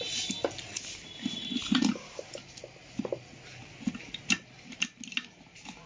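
Steel gearbox gears and shafts of a Hero HF Deluxe engine clinking and knocking against each other and the aluminium crankcase as they are fitted by hand. The loudest knock comes about halfway through.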